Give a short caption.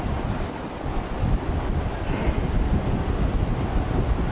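Steady, fairly loud low rumbling noise with no speech, like wind buffeting the recording microphone.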